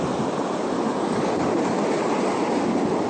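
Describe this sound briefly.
Waves washing steadily against the shore.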